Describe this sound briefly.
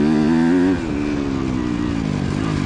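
Yamaha YZ250F four-stroke single-cylinder motocross engine revving up and down over and over as the throttle is opened and shut through the gears.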